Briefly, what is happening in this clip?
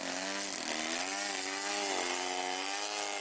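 Engines and propellers of several large radio-controlled aerobatic planes hovering together. Their pitches overlap and keep rising and falling as the throttles are worked to hold each plane nose-up in the hover.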